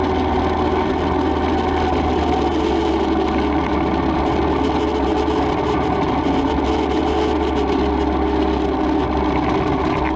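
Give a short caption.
Royal Enfield Himalayan's single-cylinder engine running while riding in traffic, with wind and road noise on the bike-mounted microphone.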